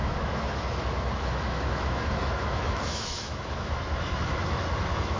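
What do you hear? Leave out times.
Loaded tank cars of a freight train rolling past close by: a steady rumble and clatter of steel wheels on the rails.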